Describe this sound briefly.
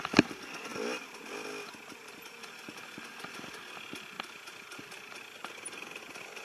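Dirt bike engine labouring at low revs up a steep, rocky climb, revving up briefly a few times, with frequent knocks and clatters from the bike over rock.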